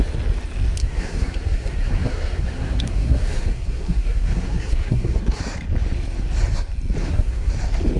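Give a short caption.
Wind buffeting an action camera's microphone over the steady rumble and rattle of a Yeti SB6c carbon full-suspension mountain bike rolling down a rocky dirt trail, with short clicks and knocks from the bike.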